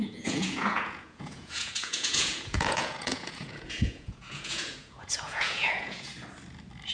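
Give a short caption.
Soft whispering and breathing close to the microphone, with scattered crunches and clicks of footsteps on a debris-strewn floor.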